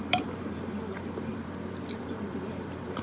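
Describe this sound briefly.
A person slurping and chewing noodle soup, with a few light clicks of utensils against the bowl.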